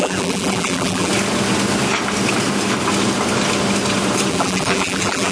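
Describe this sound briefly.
Excavator-mounted hydraulic drum cutter grinding into weathered rock: a steady hum from the machine with a dense, continuous crackle of rock breaking under the cutter picks.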